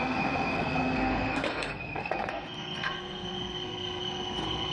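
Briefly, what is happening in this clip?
Metal lathe turning steel motorcycle sprocket blanks, running with a steady whine and a lower hum.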